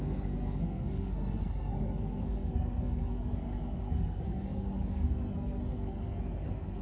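Hong Kong Light Rail Comeng light rail vehicle heard from inside the car while running along the track: a steady rumble with a low, even hum.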